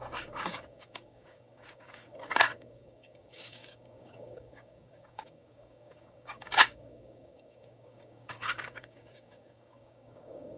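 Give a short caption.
Hands handling glossy slime and hard plastic containers: soft squishing and rustling in stretches, broken by scattered sharp plastic clicks and taps.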